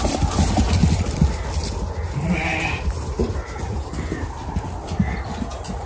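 Zwartbles sheep bleating briefly about two and a half seconds in, with fainter calls after, over soft rustling of hooves on grass and a steady low rumble.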